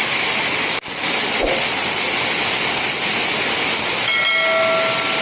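Heavy rain pouring, a steady hiss. A short thump comes about a second in, and a bright bell-like notification chime rings for about a second past the middle.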